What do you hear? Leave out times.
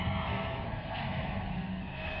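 Twin-engine jet airliner flying low overhead, its engine noise steady and loud, with a tone that seems to sweep slowly up and down as it passes.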